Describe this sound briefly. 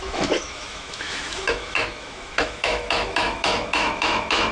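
Hammer tapping a pin punch to drive a pin out of a gear on the bandsaw's gearbox shaft. A few separate knocks come first.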